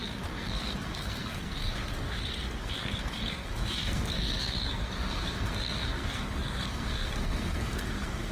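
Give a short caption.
Steady outdoor rumble and hiss of wind and rough surf.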